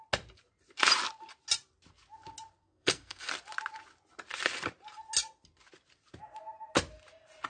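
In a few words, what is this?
coconut husk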